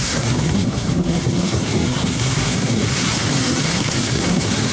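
Wind buffeting a camcorder's built-in microphone while the camera operator skis downhill: a steady, loud low rumble with a hiss above it.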